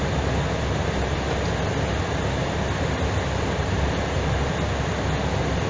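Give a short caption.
Steady cabin noise of an Airbus A320ceo airliner in flight: an even rush of engines and airflow.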